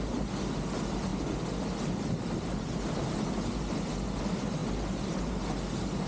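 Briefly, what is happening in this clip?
Motorboat running steadily under way: an even engine and hull drone with wind buffeting the microphone.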